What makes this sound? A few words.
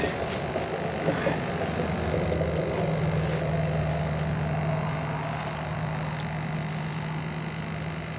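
engine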